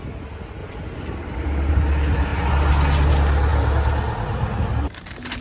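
A motor vehicle's engine hum going by close at hand. It grows louder over a couple of seconds and is loudest around two and a half to three and a half seconds in, then cuts off suddenly near the end.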